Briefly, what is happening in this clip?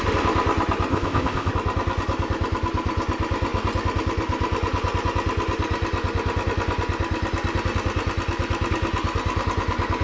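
Royal Enfield Classic 350 single-cylinder engine running at low, steady revs with an even pulsing beat.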